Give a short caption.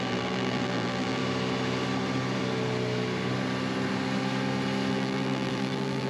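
Outboard motor on an inflatable dinghy running under way across choppy sea, a steady drone that dips slightly in pitch a couple of times, with water rushing past the hull and wind on the microphone.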